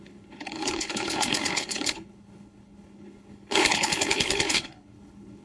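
Rotary telephone dial dialing 0. First it is wound round to the finger stop with a burst of fine ratcheting clicks lasting about a second and a half. After a pause it is let go and spins back under its spring and governor, whirring, with ten quick clicks about ten a second as the dial pulse contacts open and close ten times.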